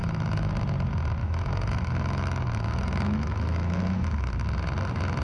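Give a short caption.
A road vehicle's engine running as it drives along a winding mountain road.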